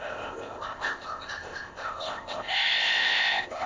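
A woman imitating a goat: one loud, wavering bleat about two and a half seconds in, lasting about a second, with laughter before it.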